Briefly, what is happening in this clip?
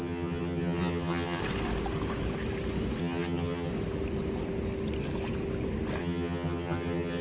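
Wind rumbling on the microphone, with a steady low hum held on one pitch underneath it.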